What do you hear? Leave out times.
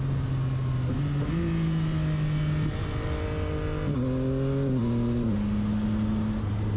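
Stock exhaust of a 2022 Yamaha XSR900's 890 cc inline three-cylinder engine riding along, heard from the rider's helmet. Its pitch rises and falls with the throttle.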